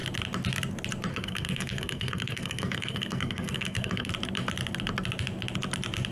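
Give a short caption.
Continuous typing on an Obliterated75 SE mechanical keyboard with lubed Alpaca linear switches, an FR4 plate and GMK Hyperfuse ABS keycaps: a steady, dense stream of key clicks and bottom-outs.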